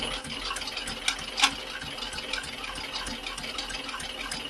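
Industrial roller-foot sewing machine running steadily while stitching leather: a continuous motor whir with a few faint clicks.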